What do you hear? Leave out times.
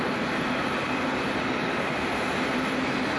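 Airbus A340-600 jet engines roaring steadily as the airliner climbs away after takeoff.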